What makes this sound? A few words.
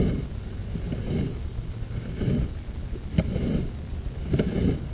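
camera push cable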